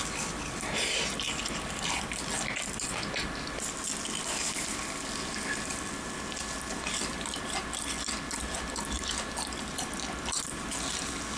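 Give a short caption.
Close-up chewing of fried cheese balls.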